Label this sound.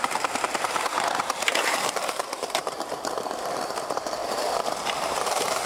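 skateboard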